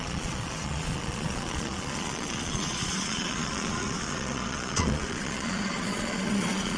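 Straw baling machinery running with a steady mechanical hum; a single sharp click sounds about four and a half seconds in, and the hum grows stronger about five and a half seconds in.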